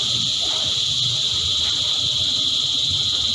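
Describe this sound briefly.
Cicada chorus: a loud, steady, unbroken high-pitched drone.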